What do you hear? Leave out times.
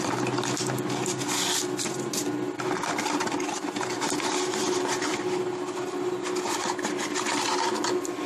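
Small cardboard bulb box being opened by hand: its flaps rustling and scraping, with scattered clicks and taps as the bulb is slid out, over a steady low hum.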